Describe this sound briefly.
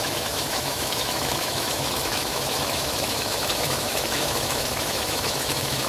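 Chicken karahi gravy bubbling and sizzling in a pan over a high gas flame, a steady fine crackle.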